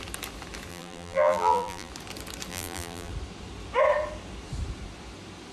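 A dog barking twice, about two and a half seconds apart, over the faint crinkle of a plastic bag being handled.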